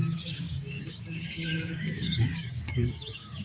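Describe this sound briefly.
Birds chirping and twittering, many short overlapping calls.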